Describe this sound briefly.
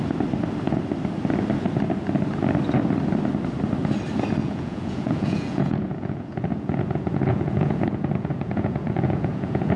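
Aerial fireworks shells bursting in a dense, continuous barrage of bangs and crackling.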